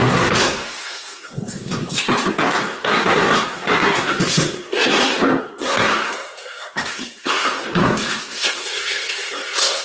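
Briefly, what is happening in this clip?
Household movement sounds: a door, footsteps, rustling and objects being handled.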